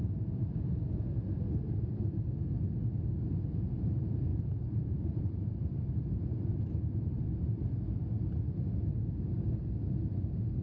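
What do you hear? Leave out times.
Airliner cabin noise during the climb after takeoff: a steady low roar of the jet engines and rushing air.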